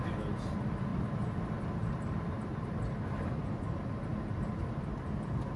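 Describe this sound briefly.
Car driving at steady speed, heard from inside the cabin: continuous road and tyre noise with a strong low rumble.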